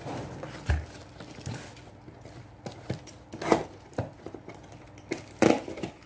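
Utility knife slitting plastic wrap on a cardboard box: the film rustles and crinkles, with several sharp taps and scrapes of the blade and hands against the box.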